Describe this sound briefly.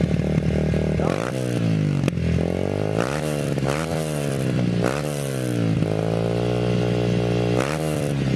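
Yamaha MX King 150's single-cylinder four-stroke engine running through a plain Akrapovic-style slip-on racing exhaust. It idles.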